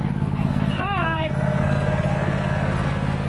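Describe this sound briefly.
Petrol lawn mower engine running steadily under load.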